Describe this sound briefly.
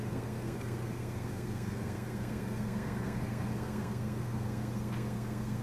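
Steady low electrical or mechanical hum with a faint hiss, the room tone of a quiet room.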